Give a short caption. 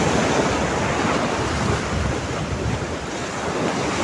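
Mediterranean Sea waves breaking and washing over a low, flat rock shelf.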